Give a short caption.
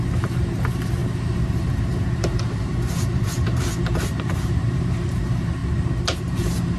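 A sponge soaked in leather dye rubbing in quick strokes along a leather belt strip.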